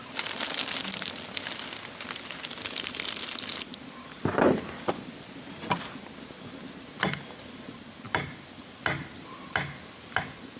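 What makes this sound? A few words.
knife chopping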